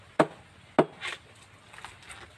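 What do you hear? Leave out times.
Machete chopping through a fresh banana trunk.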